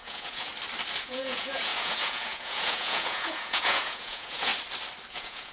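Rustling and flapping of a minion costume's fabric as it is pulled on and adjusted, with a sharp knock about three and a half seconds in.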